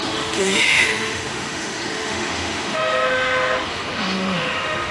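Steady highway traffic noise with a long multi-tone vehicle horn that starts about three seconds in and sounds for about two seconds.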